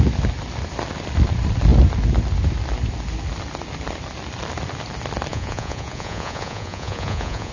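Rain falling and pattering on an umbrella held overhead, a steady hiss of many small drop ticks. Gusts of strong wind buffet the microphone with a low rumble in the first few seconds, then ease off.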